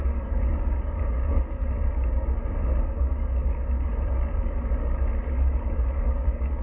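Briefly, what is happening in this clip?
Steady travel noise of a moving vehicle, a loud continuous rumble with heavy low-end.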